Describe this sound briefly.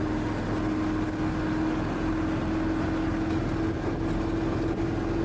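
Road and engine noise of a moving car heard from inside the cabin: a steady drone with one tone that rises slightly.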